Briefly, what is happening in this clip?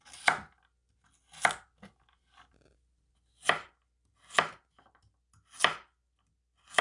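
Victorinox 8-inch chef's knife chopping carrot sticks into cubes on a wooden cutting board.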